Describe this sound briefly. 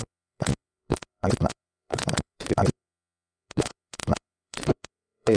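Choppy, broken-up audio.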